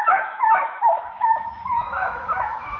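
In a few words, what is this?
dog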